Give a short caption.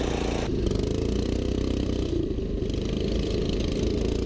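Small single-cylinder go-kart engines, the karts' 9 hp Subaru Robin and Predator 420cc, running and revving, the pitch climbing and settling again and again.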